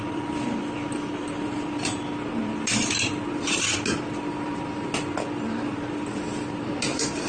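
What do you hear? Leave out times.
Metal slotted spoon clinking and scraping against a metal cooking pot and a lidded steel box as the box is set down into cooked rice.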